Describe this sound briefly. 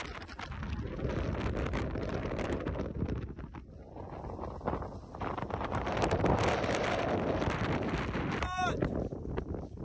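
Strong gusting wind buffeting the microphone on an exposed high-mountain ridge, surging and easing in waves.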